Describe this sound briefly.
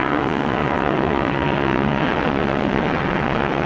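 Airbus A330-900neo's twin Rolls-Royce Trent 7000 turbofans at takeoff thrust: a steady jet roar as the airliner takes off and climbs out.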